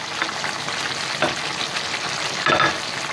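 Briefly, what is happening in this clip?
Tomato sauce sizzling steadily in a frying pan of tagliatelle nests topped with raw meatballs.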